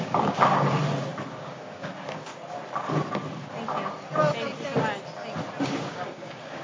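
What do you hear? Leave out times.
Indistinct voices and background chatter, with scattered short knocks.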